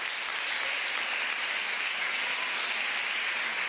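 Audience applauding, a steady, continuous clapping.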